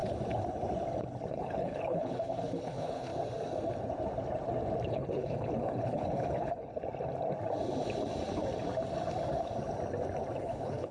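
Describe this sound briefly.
Underwater sound of a scuba dive heard through a camera housing: a steady muffled water rumble.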